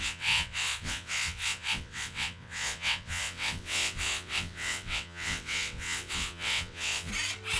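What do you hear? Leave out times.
Moyu Cube Robot's motorised grippers turning the faces of a 3x3 speed cube in quick succession.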